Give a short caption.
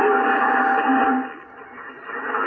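Amateur HF transceiver's receiver audio on the 40 m band in lower sideband.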